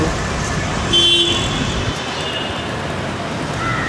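Steady street traffic noise, with a short vehicle horn toot about a second in.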